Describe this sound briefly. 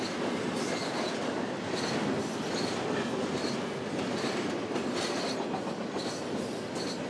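BNSF double-stack intermodal freight cars rolling past: a steady rumble of steel wheels on rail with regular clicks as the wheels cross rail joints.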